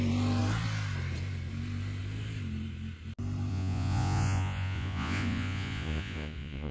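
Honda Talon R side-by-side's parallel-twin engine revving hard under acceleration, its pitch climbing and then dropping. It cuts off suddenly about three seconds in, and a second run follows, revving up and falling away again.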